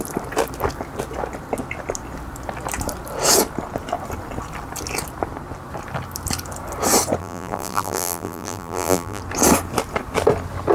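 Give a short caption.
Close-up eating of jjajang ramen noodles.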